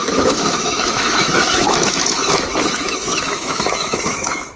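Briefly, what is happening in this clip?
Electric 1/10-scale RC trucks crawling over creek rocks: motors and gears whining and grinding, tyres scrabbling on stones.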